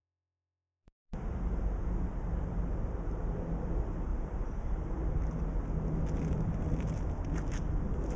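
Steady outdoor noise, strongest in the low range, that starts suddenly about a second in after near silence.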